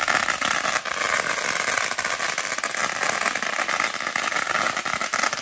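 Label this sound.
firecracker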